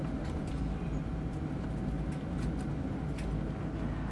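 Inside the cabin, a Boeing 777-200 rolling out on the runway after touchdown: a steady low rumble of engines and wheels, with a few faint clicks.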